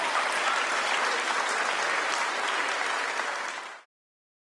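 Audience applauding, a dense patter of many hands clapping that tapers slightly and then cuts off abruptly about four seconds in.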